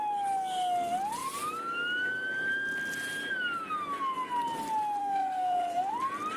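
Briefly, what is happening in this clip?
Ambulance siren on a slow wail, each cycle rising quickly, holding briefly.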